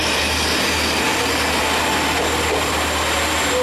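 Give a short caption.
Two-car KiHa 40 diesel railcar train pulling away from a station platform.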